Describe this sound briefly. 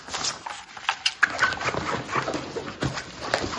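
A plastic-covered diamond painting canvas being rolled up backwards by hand.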